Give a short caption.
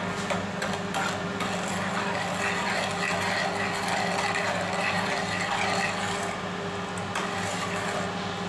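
A spoon stirring milk and sugar in a pan, scraping around the pan, with several sharp taps against the metal, over a steady low hum.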